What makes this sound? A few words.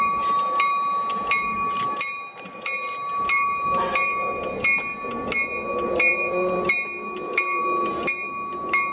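locomotive bell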